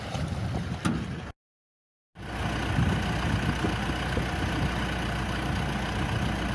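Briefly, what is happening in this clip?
Wind buffeting the microphone over a steady mechanical hum.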